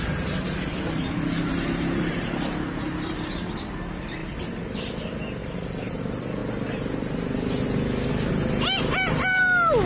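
A common hill myna gives a loud, crowing-like call near the end: two short notes, then a longer held note that drops away. Before it there is only steady low background noise.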